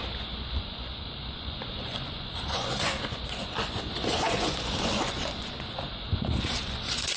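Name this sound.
plastic wrapping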